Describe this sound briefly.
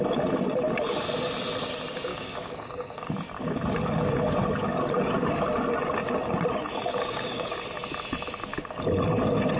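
Scuba diver breathing through a regulator underwater.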